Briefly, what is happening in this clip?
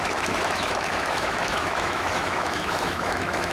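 A crowd of soldiers applauding steadily.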